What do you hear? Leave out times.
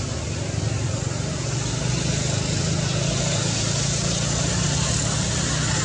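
Steady low motor drone with a faint hiss above it, like a distant engine running.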